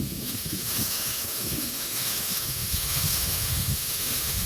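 Burger patties and chicken sizzling on the grate over hot charcoal: a steady hiss over a low rumble.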